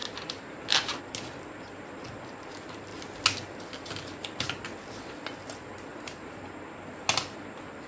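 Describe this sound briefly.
Sharp plastic and metal clicks and taps from a portable CD player being taken apart by hand.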